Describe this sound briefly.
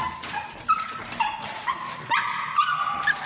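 A pug giving a rapid string of high-pitched yips and whines.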